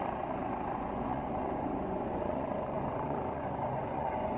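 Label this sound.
helicopter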